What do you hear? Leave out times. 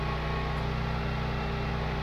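Gas engine of a Wolfe Ridge 28 Pro hydraulic log splitter running steadily.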